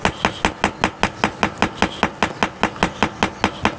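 Rubber mallet beating rapidly on the top of a metal rotisserie support peg, about five even blows a second, driving its spike down into soft sand.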